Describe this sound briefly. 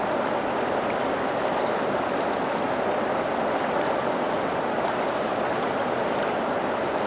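Swift, high-running river flowing: a steady, even rush of water.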